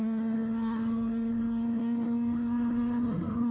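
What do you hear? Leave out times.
Honda Civic EK's naturally aspirated VTEC four-cylinder engine droning at highway cruise, heard from inside the cabin.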